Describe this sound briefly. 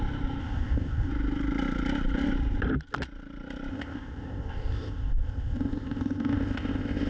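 Dirt bike engine running while being ridden, its pitch rising and falling as the throttle opens and closes, with knocks and rattles along the way.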